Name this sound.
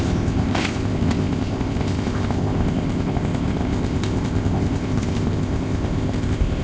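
chainsaw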